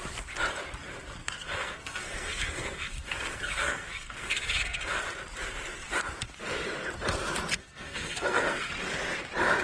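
Baitcasting reel being cranked to retrieve a lure, its gears whirring as the handle turns, over a low rumble of wind on the microphone.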